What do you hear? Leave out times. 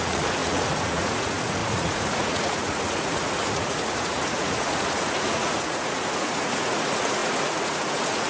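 Rain falling steadily, an even rushing hiss.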